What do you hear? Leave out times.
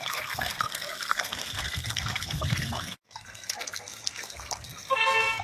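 A large pot of beef curry boiling, with steady wet bubbling and popping.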